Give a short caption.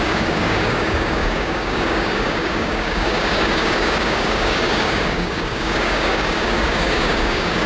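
Heavy rain falling on a moving car's roof and windscreen, mixed with tyre hiss on the wet road, heard from inside the car.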